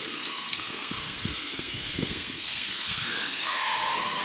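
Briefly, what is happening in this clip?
Cattle mooing.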